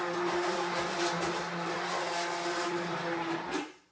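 Handheld immersion blender running steadily with a constant motor whine, pureeing boiled apples into applesauce, then switched off near the end.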